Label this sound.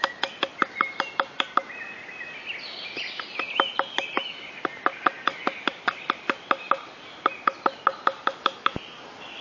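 pepper mill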